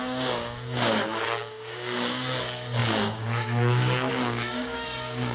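Electric OXY 4 RC helicopter with 320 mm rotor blades flying aerobatics. The rotor gives a steady hum with loud whooshing surges as the blades load up in flips and turns.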